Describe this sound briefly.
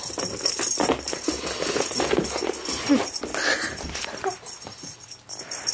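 A house cat playing with a feather wand toy on carpet: a run of irregular small taps, scuffles and rattles as it pounces and the toy is flicked about.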